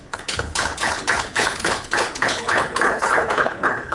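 A small group of people clapping, a quick, uneven patter of claps that starts just after the beginning and stops at the end.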